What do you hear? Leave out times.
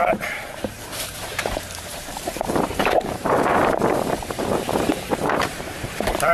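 Rustling, clicks and knocks of plastic bags and a cardboard diaper box being handled in a pickup's back seat, picked up close by a body-worn camera, with indistinct voices.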